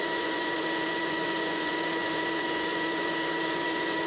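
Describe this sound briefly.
RC model aircraft's motor and propeller running steadily in flight, recorded by the onboard camera, with a rush of airflow.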